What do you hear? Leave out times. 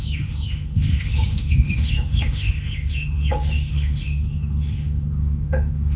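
Small birds chirping.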